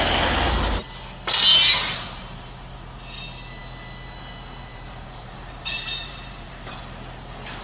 Baustelle an der Friedrichstraße
Der ewige Sound des Aufschwungs.